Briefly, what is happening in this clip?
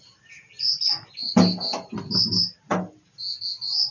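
Crickets chirping in short trills of high, even pulses, repeated throughout.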